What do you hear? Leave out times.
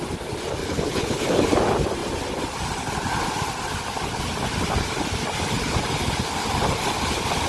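Storm surf breaking on a sandy beach and washing against boulders: a continuous rush of water that swells and ebbs as each wave comes in. Wind buffets the microphone, adding a low rumble.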